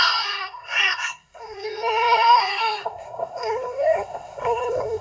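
Baby crying in several wails that rise and fall in pitch, the kind of cry that sets off the Zazu Dex soothing toy's cry sensor and brings its sounds back on. A quieter steady hiss joins about two and a half seconds in.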